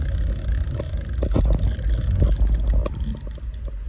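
Low rumble of wind and handling noise on a phone microphone, with irregular clicks and scrapes as the rod and reel are worked against a hooked carp.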